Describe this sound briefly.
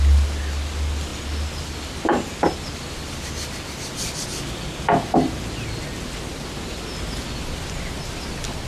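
Scattered sharp knocks and taps of kitchen utensils being handled during food preparation, some in quick pairs, the loudest a little past the two-thirds mark.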